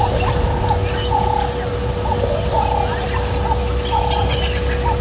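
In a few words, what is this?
animal calls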